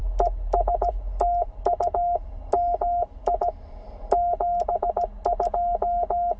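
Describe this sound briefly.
Morse code (CW) from a Penntek TR45L HF transceiver: a single tone of about 700 Hz keyed on and off in dots and dashes.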